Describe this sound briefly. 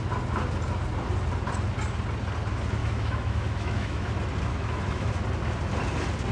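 Heavy construction machinery's diesel engine running steadily and loudly, with scattered knocks and rattles.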